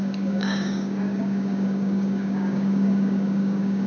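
A steady low hum, with one short sniff about a second in.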